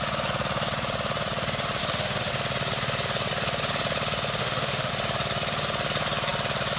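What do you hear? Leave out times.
A small engine running steadily at a constant speed, without a break, at the spot where rice grain is being winnowed.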